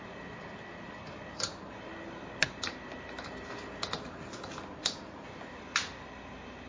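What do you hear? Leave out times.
Scattered light clicks and taps of hand work.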